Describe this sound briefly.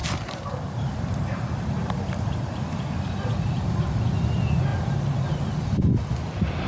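Road traffic: cars driving past, their engine notes rising in pitch as they accelerate.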